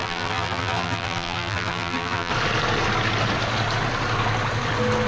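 Water gushing from a spout into a bath pool: a steady, even splashing rush.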